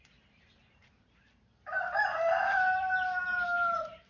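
A rooster crowing once: a single long call that starts about two seconds in and lasts about two seconds, its held note sagging slightly at the end.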